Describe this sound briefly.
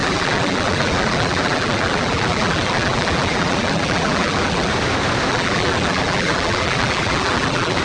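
Steady in-flight noise of a Cessna 210 Turbo Centurion: rushing airflow over an externally mounted camera blended with the drone of the propeller and engine, unchanging throughout.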